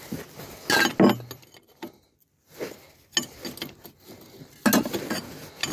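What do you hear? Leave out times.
Metal hand tools and parts clinking and clanking in irregular knocks.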